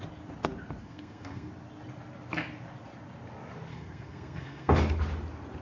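A sharp click, a short knock and then a louder thump with a low rumble about five seconds in, over a faint steady hum.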